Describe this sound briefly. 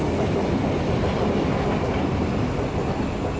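Berlin U-Bahn F74/F76-type train passing on the rails.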